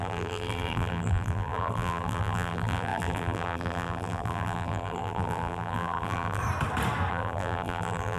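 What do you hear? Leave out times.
Volleyballs being bumped, set and hit during a warm-up, with irregular sharp slaps and bounces on a hardwood gym floor, over the overlapping chatter and calls of many players.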